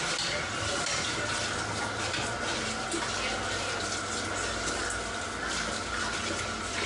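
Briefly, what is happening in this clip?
Kitchen tap running steadily.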